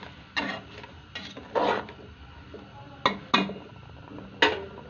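A spoon stirring chicken pieces in sauce in a metal pot, scraping and knocking against the pot about six times at uneven intervals.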